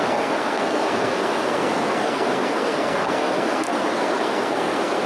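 Primus gas canister stove burner hissing steadily, turned down low for simmering. A spork taps the pot once about three and a half seconds in.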